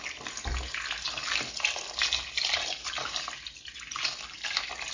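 Water pouring into a pot of soup on the stove, a continuous splashing trickle that eases briefly around the middle.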